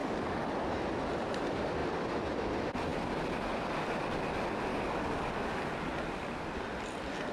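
Steady rushing of wind over the microphone of a camera on a moving mountain bike.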